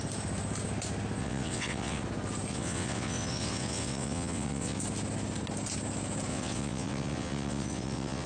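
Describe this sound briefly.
Steady low drone of an engine running evenly.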